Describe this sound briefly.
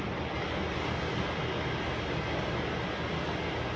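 Steady machine noise: a constant hum with an even hiss over it, unchanging in level throughout.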